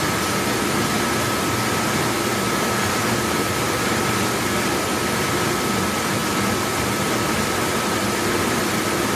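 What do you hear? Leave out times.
Large commercial dishwashing machine running: a steady, even rush of noise with a thin constant whine above it and a low hum underneath.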